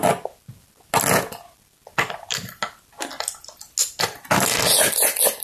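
Small plastic Lego pieces being handled and set down on a wooden table: scattered short clicks, taps and rustles, more frequent in the second half.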